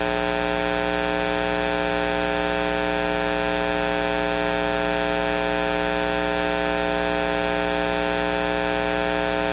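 Steady electrical mains hum, buzzy with many overtones, holding at one pitch and level throughout, over a faint hiss.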